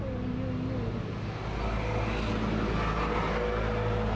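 A car passing on the street, its engine and tyre noise swelling to a peak about three seconds in and then easing off, over a steady low hum.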